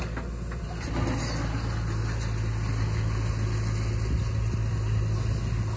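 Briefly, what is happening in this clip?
Diesel engine of a JCB backhoe loader running steadily under working load, its note sagging and picking up again a few times as it digs and swings.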